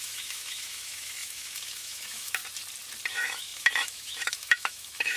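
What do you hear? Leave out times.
Food frying in hot oil in a pan: a steady sizzle.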